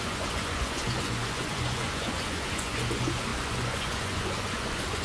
Bogotá, Colombia - Colegio campestre Jaime Garzón
At a rural school farm in the company of a few sheep and a tiny brook.
For better audio quality and other soundfield recordings visit
José Manuel Páez M.